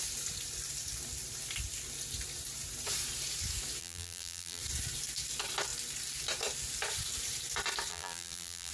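Seasoned salmon fillets sizzling in garlic butter on a hot electric indoor grill, a steady high hiss. A few sharp clicks come in the second half, a cluster around two-thirds of the way through and another near the end.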